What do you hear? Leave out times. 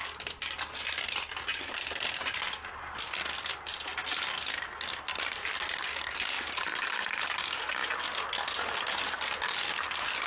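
Marbles rolling and clattering through a large transparent plastic marble run.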